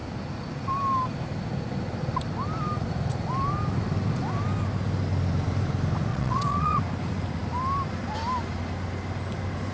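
Macaque coo calls: a series of about eight short, clear calls, each rising then falling in pitch, spaced irregularly about a second apart, over a steady low rumble.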